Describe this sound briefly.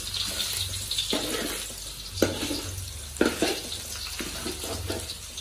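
Pork frying in oil in a steel wok, a steady sizzle.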